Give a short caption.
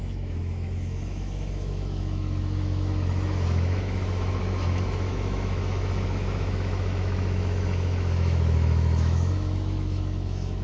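Doosan DX19 mini excavator's diesel engine running steadily as it digs and lifts buckets of soil.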